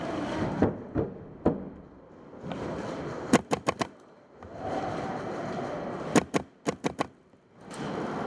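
Airsoft guns firing: two short rapid bursts of sharp pops, about three seconds in and about six seconds in, with a few single shots before them, over a steady background din.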